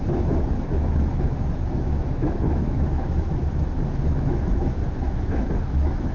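ED4M electric multiple unit under way, heard from inside the passenger car: a steady low rumble from the running gear, with irregular light knocks from the wheels on the track.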